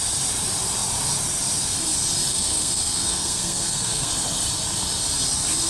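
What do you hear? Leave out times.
Garden hose pistol-grip spray nozzle shooting a steady jet of water onto mesh screen panels, an even hiss.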